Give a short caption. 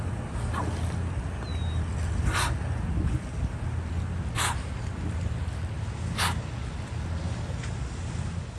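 A dolphin surfacing and blowing.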